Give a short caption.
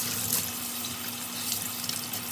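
Kitchen tap running over boiled komatsuna greens held in a colander in a stainless steel sink, cooling them: a steady splashing hiss of water.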